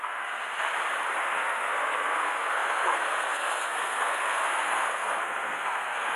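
Sea surf washing against shoreline rocks: a steady rush of water.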